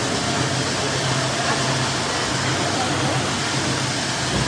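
Steady workshop background noise: a constant low hum with a hiss over it and faint voices.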